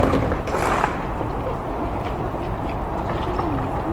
Berlin: Vermessungspunkt Friedel- / Pflügerstraße - Klangvermessung Kreuzkölln ::: 13.02.2011 ::: 17:57
Berlin, Germany